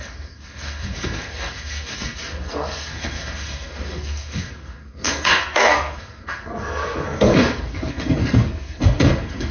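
Chalked hands clapping together about three sharp times just past the middle. This is followed by rustling, scuffs and knocks as a lifting belt is put on and fastened.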